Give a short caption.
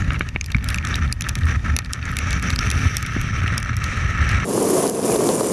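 Wind and heavy rain on the camera microphone of an electric motorcycle riding a wet highway: a steady rushing noise with rain and road spray hiss.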